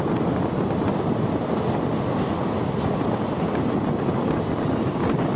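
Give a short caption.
Steady running noise and wheel clatter of an ICF passenger coach moving along the track, heard at its open doorway.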